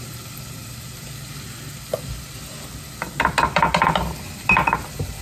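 Kitchen handling sounds: a quick run of sharp knocks and taps from a wooden spatula and wooden cutting boards, starting about three seconds in. Before it there is only a faint steady background.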